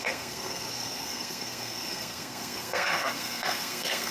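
Sliced hotdogs sizzling in butter and garlic in a frying pan, with a spatula scraping and tapping the pan as they are stirred: a couple of strokes at the start, then a run of strokes from about two and a half seconds in.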